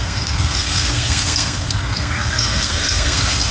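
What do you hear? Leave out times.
Water spraying from a garden hose onto a lawn, a steady hiss.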